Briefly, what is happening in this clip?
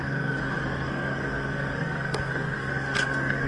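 Robinson R44 helicopter's piston engine and rotor running steadily, heard from inside the cabin, as the helicopter sets down and sits on the ground. A steady drone with fixed low tones.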